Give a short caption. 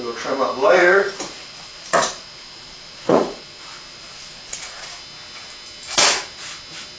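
Objects and tools being set down and handled on a cloth-covered table: a scattered series of sharp clicks and knocks.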